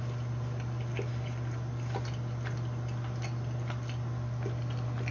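A person chewing a small taste of cooked matzah ball: soft, irregular mouth clicks over a steady low hum.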